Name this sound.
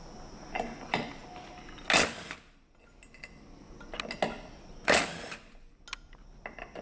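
impact gun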